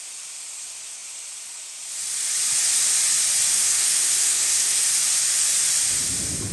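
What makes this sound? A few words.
steam locomotive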